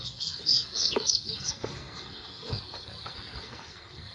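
A brood of week-old domestic chicks cheeping: many short, high peeps overlapping, thick at first, then thinning out and growing fainter.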